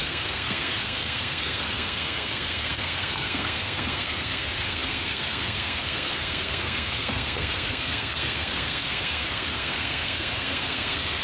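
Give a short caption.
Steady rain falling, an even hiss that holds the same level throughout, with a few faint drop ticks.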